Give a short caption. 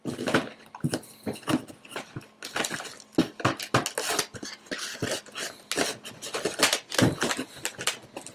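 Stiff clear-plastic blister packaging being handled and opened: dense runs of sharp crackles and clicks of the plastic.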